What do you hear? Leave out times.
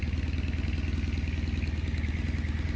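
Triumph Thruxton's 865 cc air-cooled parallel-twin idling steadily through aftermarket TOR slip-on silencers.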